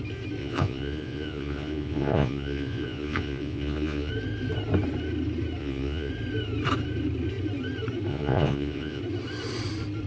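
Light knocks and clicks as a cylindrical magnet and a small iron-chain seesaw are handled on a workbench, over a steady low hum and a faint tone that rises and falls over and over.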